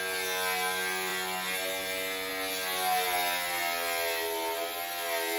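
Small angle grinder cutting through the sheet-metal cover of a distribution board, its motor whine running steadily and wavering slightly in pitch as the disc is pushed along the cut.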